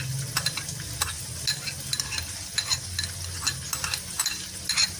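Metal spoon scraping sauce off a ceramic plate into a bowl, clinking and tapping against the dishes irregularly, several times a second.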